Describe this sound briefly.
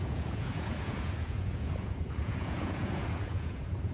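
Small sea waves washing up on a sandy beach, with wind buffeting the microphone.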